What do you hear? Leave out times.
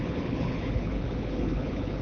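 Steady drone of industrial machinery: an even rushing noise with a faint constant hum, unchanging throughout.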